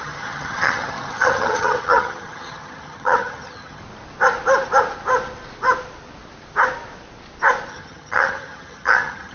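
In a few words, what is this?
dog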